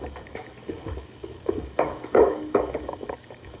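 Handling noise from a plastic ammo can and a power cord being fed through a hole in its back: light irregular taps and clicks, with two louder knocks about two seconds in.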